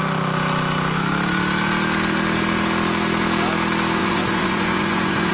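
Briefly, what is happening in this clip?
Small engine running steadily, driving the hydraulic pump for a conductor compression press.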